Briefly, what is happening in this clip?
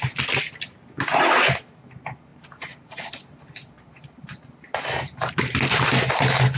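A box of hockey card packs being opened by hand: the cardboard box torn open and the foil packs handled and torn, a long run of irregular crinkling, rustling and tearing.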